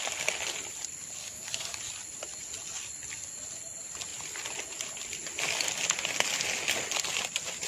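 Outdoor swamp-edge ambience: a steady high-pitched insect drone, with faint scattered rustling and crackling of dry leaf litter that gets busier about five and a half seconds in.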